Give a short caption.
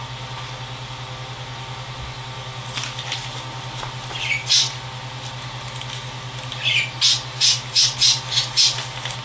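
Short, high bird chirps and squawks in scattered clusters, some sharp and clicking, over a steady low hum.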